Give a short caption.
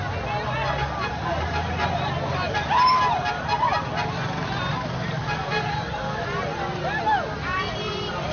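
Street crowd chatter and traffic.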